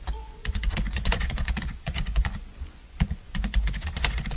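Computer keyboard keys typed in two quick runs of clicks, with a short pause between them, as a password is entered and then retyped.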